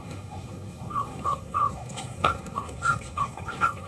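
Village dog whining excitedly in a run of short, high squeaky notes, about three a second, starting about a second in.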